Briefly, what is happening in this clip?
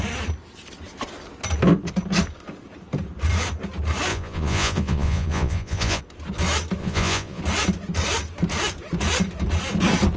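Drum-type drain cleaning machine working a grease-clogged kitchen drain line.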